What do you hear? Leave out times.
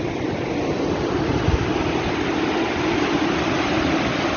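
Steady rush of a fast, silt-laden mountain river pouring over rocks.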